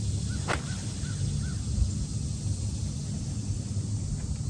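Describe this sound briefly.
A 9-iron striking a golf ball.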